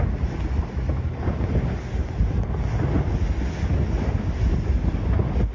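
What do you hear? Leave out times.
Heavy wind buffeting the microphone aboard a moving boat, with water rushing past beneath.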